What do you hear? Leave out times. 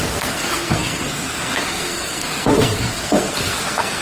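Irregular knocks and taps, about a dozen, scattered over a faint steady hiss.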